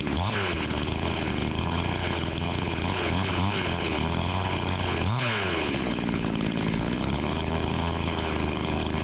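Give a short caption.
Pinkway PKW-63ACK 63cc two-stroke chainsaw running during its first run and tuning. The throttle is blipped again and again.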